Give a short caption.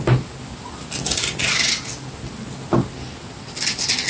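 Kitchen knife slicing lengthwise through a raw zucchini, three drawn-out slicing strokes, with a few soft knocks of the blade and slices on a plastic cutting board in between. Faint.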